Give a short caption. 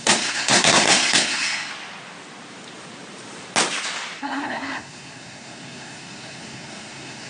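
Firecrackers going off: a quick string of about five sharp bangs.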